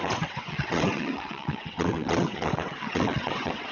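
Aerial fireworks shells bursting, a rapid string of sharp bangs with a loud one about a second in and a thicker run of bangs in the second half.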